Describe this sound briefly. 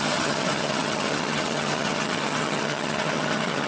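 DB Class 143 electric locomotive standing with its cooling blowers running.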